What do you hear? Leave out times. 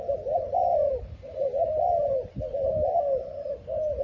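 Spotted doves (terkukur) cooing, phrase after phrase almost without pause.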